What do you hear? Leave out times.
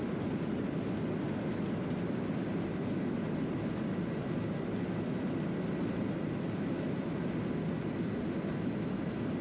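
Boeing 737-800's CFM56-7B turbofan engines at takeoff thrust, heard from inside the cabin over the wing: a steady, even noise with a faint high whine through the takeoff roll and liftoff.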